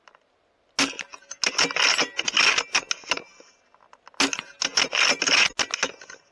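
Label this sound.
rifle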